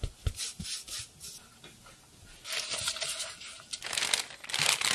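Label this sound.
parchment paper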